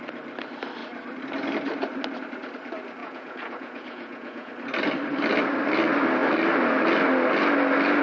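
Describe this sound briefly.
A 1.0-litre Vauxhall Nova's engine running as the car laps the track.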